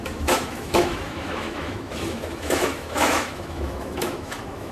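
Handling noises: two sharp knocks about half a second apart, then two short scuffs a couple of seconds later.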